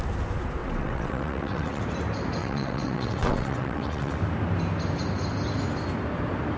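One sharp bang from the car's body about three and a half seconds in, over steady outdoor background noise with a low rumble.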